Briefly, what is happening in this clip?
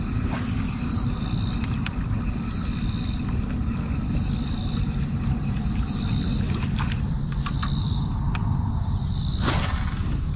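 A steady, high-pitched insect chorus that pulses in an even rhythm.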